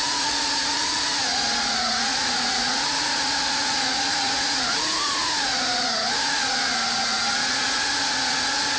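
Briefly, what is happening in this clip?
Brushless motors and propellers of a GEPRC CineLog35 FPV cinewhoop drone whining loudly, heard from the camera on the drone itself.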